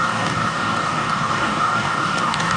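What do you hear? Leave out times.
A steady whirring hum throughout, with a few sharp light clicks and knocks as food is mixed by hand and with a wooden spoon in a stainless steel pot.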